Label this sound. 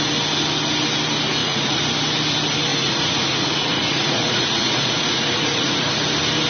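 machine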